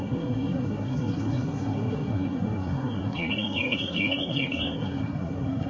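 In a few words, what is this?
bird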